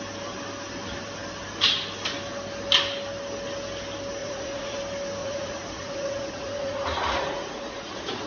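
Canister vacuum cleaner running with a steady hum, its nozzle pushed along a hard floor. Two sharp knocks come a little after one and a half and two and a half seconds in, and the suction noise swells briefly near the end.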